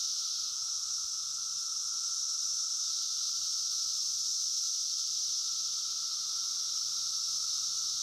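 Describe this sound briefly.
Cicadas singing in chorus.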